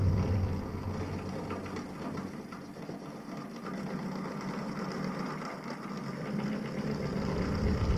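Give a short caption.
Milling machine running with an end mill cutting into an aluminium block, clearing out a water jacket pocket between drilled holes.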